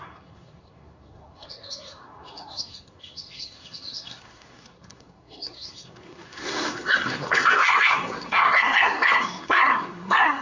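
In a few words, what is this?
dog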